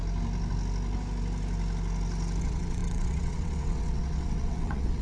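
Diesel engines of a JCB backhoe loader and a tractor running steadily, with the backhoe working its hydraulics as it digs and lifts a bucket of soil.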